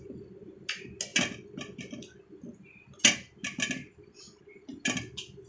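Close-up eating sounds: a hand-eater chewing rice and chicken curry with wet mouth clicks and lip smacks, and fingers working the rice on a steel plate. The clicks come at irregular moments; the sharpest is about two-thirds of the way through.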